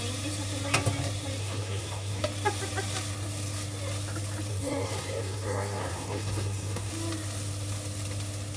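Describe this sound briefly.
Fried rice sizzling in a frying pan while a wooden spatula stirs and scrapes through it, over a steady low hum.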